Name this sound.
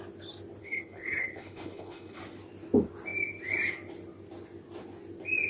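bird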